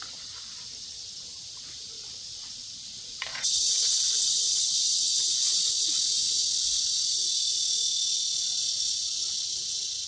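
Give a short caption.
Summer insects in a rural garden.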